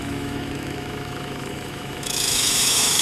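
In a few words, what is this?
wood lathe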